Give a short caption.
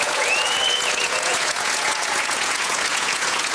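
Audience applauding after a performer's thank-you.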